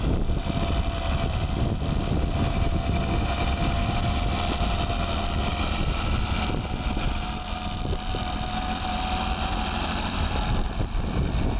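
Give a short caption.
Homemade mini-tractor's engine running steadily under load as it pulls a potato planter through the soil.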